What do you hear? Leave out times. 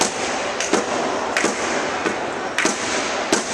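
Badminton rackets striking the shuttlecock in a fast doubles rally.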